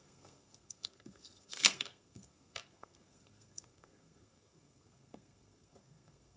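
Scattered light clicks and taps of art supplies being handled on a tabletop, with one louder, longer noise about one and a half seconds in.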